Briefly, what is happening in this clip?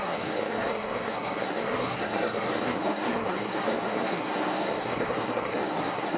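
HEMSAW DC8080 industrial bandsaw cutting through a vehicle's steel body: a steady metallic grinding hiss with a faint high whine.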